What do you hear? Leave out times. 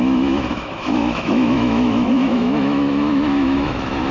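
Enduro motorcycle engine revving up and down again and again, its pitch rising and falling throughout.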